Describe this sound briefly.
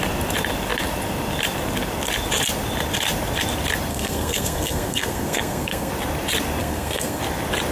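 A cat chewing food.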